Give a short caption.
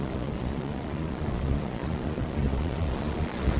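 Ocean waves breaking and washing on the shore, with wind buffeting the phone's microphone as a low rumble.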